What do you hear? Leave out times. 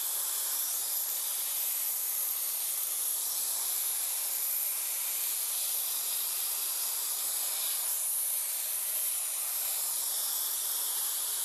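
Dry ice blasting gun firing a continuous jet of compressed air and dry ice pellets into the lug-nut holes of an alloy wheel.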